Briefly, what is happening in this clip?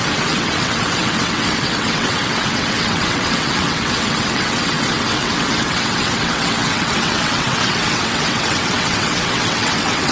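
Double-blow header press forming M5 x 25 screw blanks, running with a loud, steady mechanical clatter.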